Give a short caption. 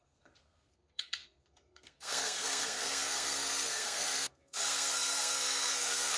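A power tool running bolts in: a few light clicks and rattles.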